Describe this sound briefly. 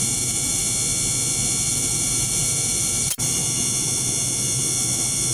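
Small motor-driven pump circulating water through a test tank, running steadily: a low hum under a hiss with several steady high-pitched whines.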